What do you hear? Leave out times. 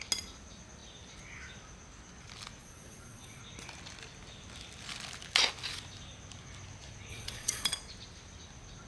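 Plastic bag lining crinkling, with a few sharp crackles, as hands press loose potting soil down into a plastic basket.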